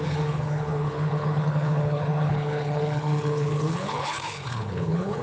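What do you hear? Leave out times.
Formula 3 race cars' 3.4-litre V6 engines idling, with the throttle blipped again and again so the pitch sweeps up and falls back, several times over.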